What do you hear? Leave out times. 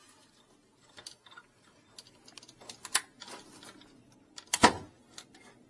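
Scattered light clicks and taps of handled equipment.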